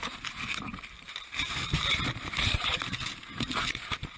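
Irregular knocks and rustling from a body-worn action camera being jostled and rubbed against clothing as the wearer moves.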